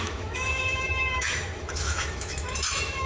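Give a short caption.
Cats meowing, about three long, wavering meows, amid sharp clinks of metal food bowls at feeding time.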